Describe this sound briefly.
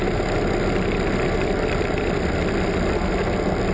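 Touring motorcycle's engine running steadily while riding, heard from on the bike itself, mixed with wind and road noise and the motorcycles following close behind.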